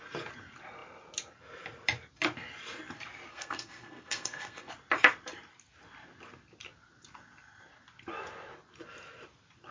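Spoons and chopsticks clicking and scraping against ceramic bowls while eating curry rice, in irregular sharp clinks with one louder clink about halfway through.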